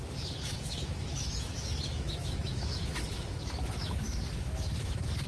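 Small birds chirping in quick, repeated short calls over a steady low rumble that grows slightly louder near the end.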